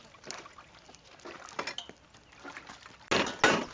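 Knife chopping a raw whole chicken on a round wooden chopping board: two hard chops close together near the end, the second sharper. Before them, only faint handling sounds.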